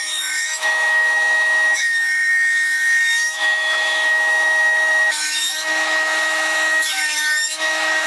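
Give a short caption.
Spindle moulder (shaper) with a roller power feeder cutting a profile along a wooden board.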